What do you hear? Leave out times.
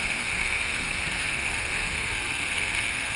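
Steady, faint rushing of flowing river water, even throughout with no distinct events.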